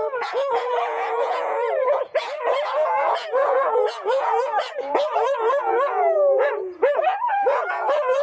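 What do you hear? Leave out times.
A pack of huskies howling together: many long, overlapping howls rising and falling in pitch.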